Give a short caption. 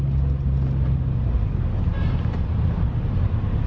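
Van engine and road noise heard from inside the cabin.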